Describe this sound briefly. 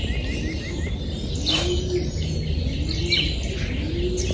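Racing pigeons cooing in the loft.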